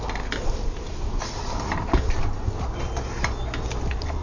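Wooden spoon stirring and scraping through a thick, curdled milk-powder and sugar mixture in a steel pan, with scattered light clicks against the pan and one sharper knock about two seconds in.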